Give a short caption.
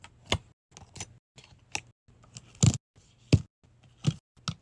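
Plastic makeup items (lip gloss tubes, pencils, compacts) clicking and tapping against each other as they are set into the compartments of a padded makeup case.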